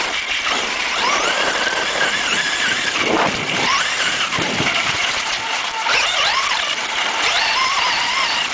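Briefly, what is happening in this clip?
RC car's motor and gears whining, the pitch rising and falling again and again as it speeds up and slows down, over the rough noise of its tyres on gravel and grass.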